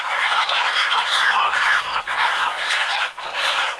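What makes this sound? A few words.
goose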